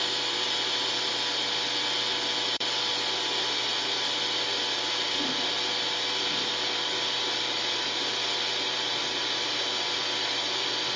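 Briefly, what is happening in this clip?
DC TIG welding arc from a Forney Easy Weld 180 ST running a fillet weld on steel plate with hand-fed filler rod, at about 90 amps.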